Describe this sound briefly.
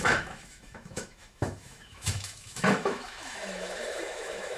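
A cooking pot is knocked and clunked as it is set down and tilted.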